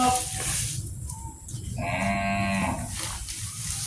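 Two short, steady-pitched animal calls, like lowing: one trailing off just at the start and a second, slightly lower one about two seconds in, each under a second long. A brief breathy hiss comes between them.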